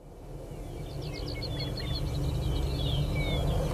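Outdoor ambience fading in from silence: a steady low rumble with small birds chirping, a quick series of short chirps followed by a few longer falling notes.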